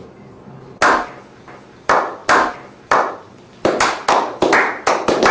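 A slow clap by a small group of men: single hand claps with an echo, more than a second apart at first, then speeding up into quick clapping of about five claps a second near the end.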